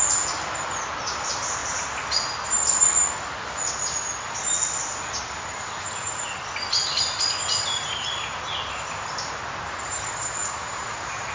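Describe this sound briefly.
Countryside ambience: short, high, thin chirps repeated irregularly over a steady low background noise.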